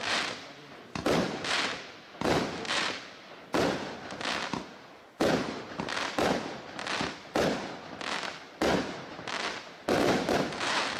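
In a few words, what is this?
firework cake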